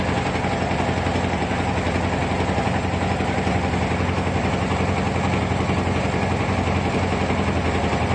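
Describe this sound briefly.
A wooden river boat's engine running steadily, with a rapid, even knocking beat that does not let up.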